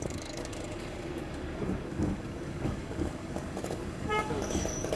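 Steady traffic and road noise heard from inside a moving car, with a brief horn toot about four seconds in.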